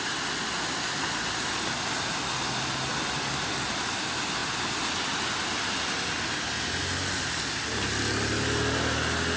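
Steady rush of a rain-swollen, muddy creek in flood. About six and a half seconds in, a motor vehicle's engine hum comes up and stays loudest to the end.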